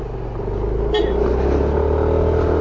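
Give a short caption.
Yamaha NMAX 155 scooter's single-cylinder engine pulling away and picking up speed.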